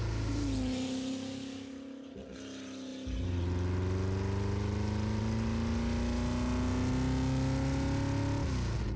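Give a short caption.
Ford GT40's straight-piped V8 under hard acceleration. Its pitch climbs steadily and drops back sharply several times as it shifts up through the gears.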